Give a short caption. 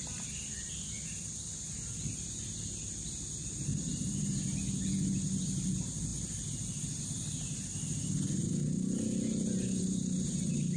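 Steady high-pitched drone of tropical forest insects, two continuous shrill layers.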